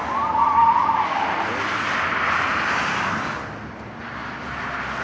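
Tyres of a Škoda Felicia 1.3 (50 kW) on stock Matador 165/70 R13 tyres squealing briefly as the car corners through a tight slalom turn, loudest about a second in, with the engine running under load throughout; the sound dips about four seconds in.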